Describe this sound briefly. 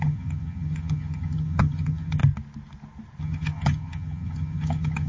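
Raindrops striking a GoPro dome housing close to the microphone: irregular sharp taps, some much louder than others, over a steady low rumble.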